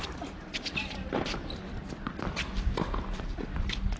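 Tennis ball struck with a racket on a serve, a sharp crack right at the start that is the loudest sound, followed by more racket hits and ball bounces on the hard court, spaced about half a second to a second apart, with light footsteps.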